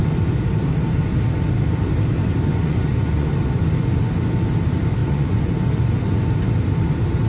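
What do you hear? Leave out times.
Steady roar of a Boeing 757-200's engines and rushing air, heard from inside the cabin during the descent to land, with a faint steady whine above it.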